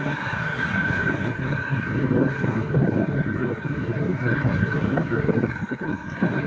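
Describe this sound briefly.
Yamaha motorcycle engine running steadily at low speed, mixed with rumbling, uneven buffeting from riding over a rough dirt track and wind on the microphone.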